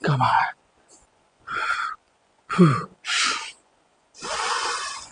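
A man straining under a heavy barbell squat on a Smith machine: a short grunt falling in pitch, a hard breath, a second falling grunt and breath about three seconds in, then a long forceful exhale near the end.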